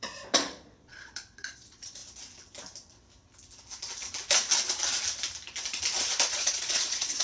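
Scissors snipping a few times, then crinkly plastic wrapping crackling for several seconds as it is pulled off an ultrasonic diffuser.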